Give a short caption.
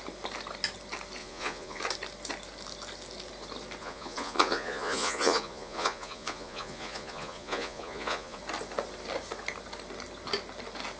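Two people eating at a table, close to a clip-on microphone: chewing and biting, with short clicks of forks on plates.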